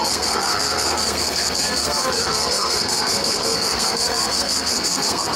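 Cicadas chirring in a fast, even pulse, several beats a second, over faint distant voices.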